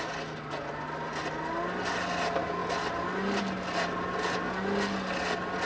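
Forge blower coming on and running steadily, a motor hum that rises a little in pitch twice, with air rushing through the coal fire and irregular scraping and crackling from the coals.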